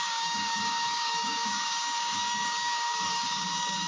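Handheld electric angle grinder running at full speed, its motor giving a steady high whine at one unchanging pitch.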